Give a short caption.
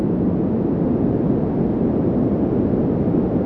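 Wind blowing steadily: an even, low rushing noise with no gusts or breaks.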